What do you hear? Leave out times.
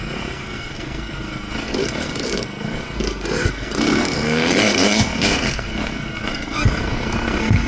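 Dirt bike engine heard from the rider's seat, revving up and down continually as it is ridden hard over a rough trail. Frequent sharp knocks and rattles from the bike bouncing over bumps, with bouts of deep wind rumble on the microphone.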